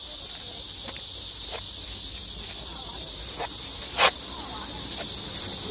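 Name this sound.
insects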